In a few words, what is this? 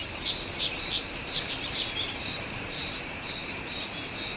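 insect chorus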